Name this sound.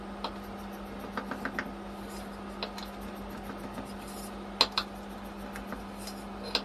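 kitchen utensils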